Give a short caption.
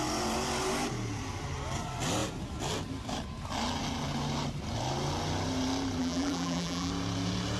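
Monster truck engines revving hard, the pitch climbing and dropping again and again as the trucks accelerate and back off.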